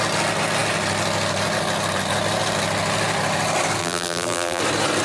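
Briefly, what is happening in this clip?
A large vehicle engine idling steadily with a low, even drone.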